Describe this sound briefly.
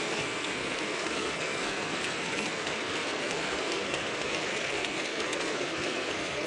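Model railway Class 37 locomotive hauling a rake of Yeoman wagons past.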